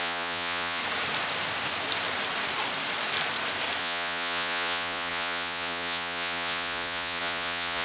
Rain, sheet roof
Field recording of the rain outside my house under a sheet roof with a Zoom H4n Pro. I equalized cutting the low frequencies.
In the foreground is a water stream hitting a concrete sidewalk and the sheet roof, and in the background some birds singing occasionally.
12 seconds of silence escaped me at the end.
weather, rain, field-recording, ambience